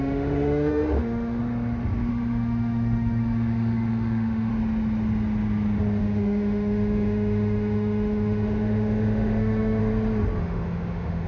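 McLaren 720S's twin-turbo V8 heard from inside the cabin: revs climb, then drop suddenly about half a second in as the automatic gearbox shifts up. It then settles to a steady hum, with another drop in revs near the end.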